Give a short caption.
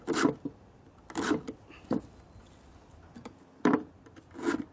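Round file rasping across the cutters of a chainsaw chain during hand sharpening: short strokes, often two at a time per tooth, with pauses as the file moves on to the next cutter.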